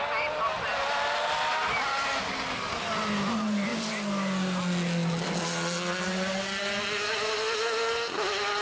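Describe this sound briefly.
Race car engines on a hill climb, one car after another, each pulling hard with the pitch climbing through a gear and dropping sharply at each upshift or lift for a bend. The loudest stretch is a high, steady engine note past the two-thirds mark.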